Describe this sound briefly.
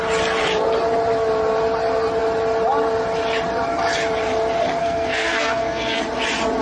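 Concrete conveyor truck running steadily, its engine and belt making an even-pitched drone. Scattered scrapes and knocks come from a rake and a hand edger working wet concrete.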